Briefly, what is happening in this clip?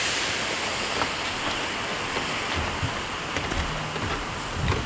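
Sugar and sulfuric acid reacting in a glass beaker.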